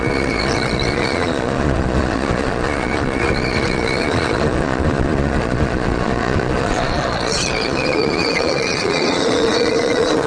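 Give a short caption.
Go-kart engine running hard through a lap, its pitch rising and falling with the throttle, with tyres squealing again and again as the kart slides through the corners.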